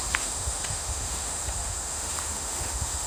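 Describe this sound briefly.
A steady, high-pitched insect chorus, typical of crickets, with soft low thumps of footsteps underneath.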